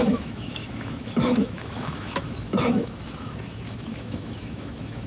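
Sheep giving three short, low calls, about a second and a half apart, in the first half.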